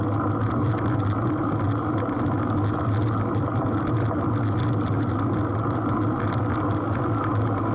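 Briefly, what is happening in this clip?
Steady wind and road rumble on a bicycle-mounted camera riding in a road race, with a constant low hum underneath.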